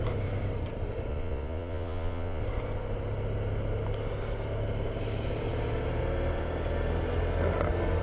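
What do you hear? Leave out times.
Touring motorcycle riding through a roundabout.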